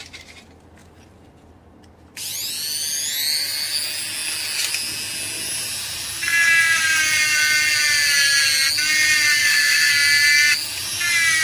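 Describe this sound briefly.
A bristle brush scrubs small metal drill parts in a plastic tub of cleaning fluid, with a few sharp knocks.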